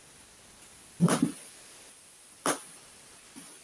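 Sharp clicks from someone working a computer: a quick pair about a second in, then a single click about a second and a half later, with faint room tone between.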